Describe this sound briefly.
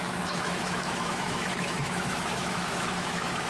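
Aquarium filter return water trickling and splashing steadily into the tank, with a low steady hum underneath.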